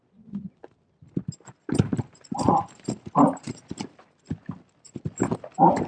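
Young stallion bucking under his first saddle: hooves thud on the dirt in quick, irregular beats with the saddle rattling, and the horse gives hard grunting breaths. It starts about half a second in and gets busier.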